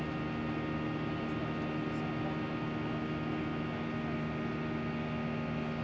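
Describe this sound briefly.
Inside the cabin of a Boeing 737-800 climbing after takeoff: the steady drone of its CFM56 jet engines, with several steady hum tones over a constant rush of air.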